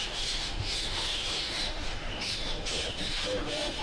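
A crowd of parakeets screeching: many harsh, short, downward-sliding calls overlapping one another several times a second without a break.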